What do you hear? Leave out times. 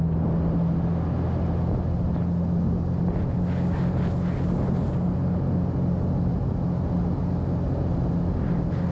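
Toyota Land Cruiser 80 Series' 4.5-litre straight-six running steadily under way, a low even drone with tyre and wind noise on the microphone, rising in short surges a few times.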